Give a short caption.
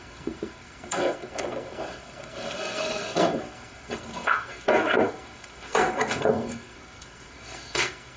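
Wood and metal knocks and clinks as a drill chuck is worked off a mini drill press spindle with a wooden block and handled. They come as a string of separate knocks with short scrapes between them.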